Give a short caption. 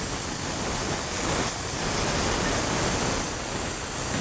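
Beef burger patties sizzling steadily on a hot steel griddle plate over charcoal, just flipped onto the hot side.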